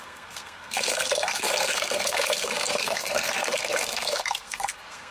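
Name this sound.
water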